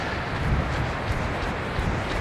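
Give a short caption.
Steady wind rumble on the microphone over the wash of breaking surf.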